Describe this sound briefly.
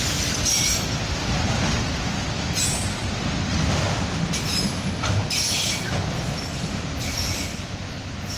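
Freight train's covered hopper and autorack cars rolling past close by: a steady rumble of steel wheels on rail.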